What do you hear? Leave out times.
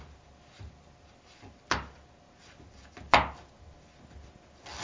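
A deck of playing cards being shuffled and cut by hand over a cloth close-up mat.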